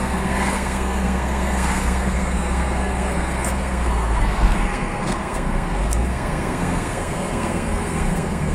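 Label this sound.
car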